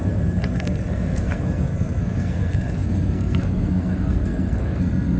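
Steady low engine rumble, with a few faint clicks over it.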